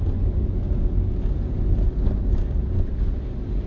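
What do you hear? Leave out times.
Heard from inside a car driving on wet roads: a steady rumble of the engine and tyres.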